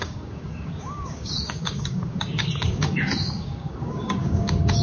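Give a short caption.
Outdoor garden ambience: small birds chirp now and then over a steady high whine and a low rumble, with many quick faint clicks scattered throughout.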